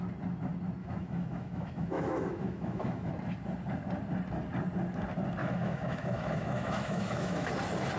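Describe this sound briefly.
Norfolk & Western No. 475, a 4-8-0 steam locomotive, passing under steam.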